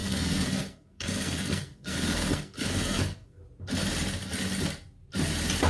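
Jack industrial sewing machine stitching denim scraps, run in a series of short bursts of about half a second to a second each, with brief stops between them.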